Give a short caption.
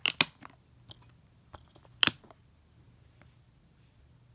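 Plastic Blu-ray case being handled: irregular clicks and snaps with short rustles as the discs and paper insert are moved, a few snaps sharper than the rest.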